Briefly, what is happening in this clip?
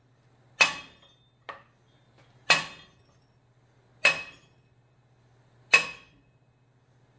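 Hammer blows driving the gland of a John Deere hydraulic cylinder down the piston rod toward the barrel.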